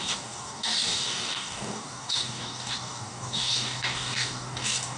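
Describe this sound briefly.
Shredded lemongrass frying in oil in a steel wok with a faint steady sizzle. A metal skimmer scrapes and clinks against the wok again and again as the strands are stirred and lifted out; the clinks are the loudest sounds.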